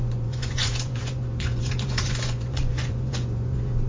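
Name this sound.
card pack wrapper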